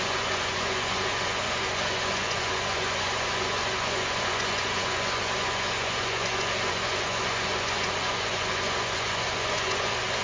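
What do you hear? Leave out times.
Car engine idling steadily: a constant low hum with a faint steady whine over it, heard from inside the cabin.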